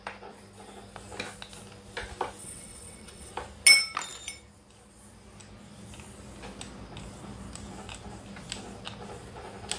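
Light clicks and taps of a metal hex wrench working an RC crawler's wheel nut, with one sharp, ringing metallic clink a little before halfway.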